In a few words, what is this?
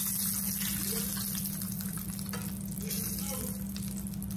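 water tap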